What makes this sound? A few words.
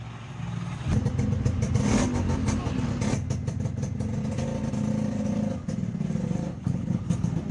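motorcycle engine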